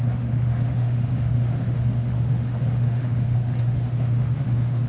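A steady low mechanical hum, with a few faint small clicks of metal parts being handled.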